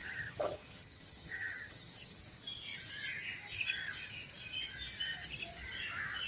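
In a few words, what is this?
insects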